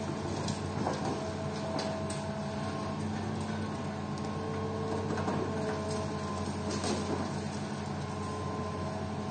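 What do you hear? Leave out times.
Hitachi Zaxis excavator's diesel engine running steadily under load, with a hydraulic whine that comes and goes, while its hydraulic pulverizer crushes brick and concrete rubble in irregular cracks and crunches.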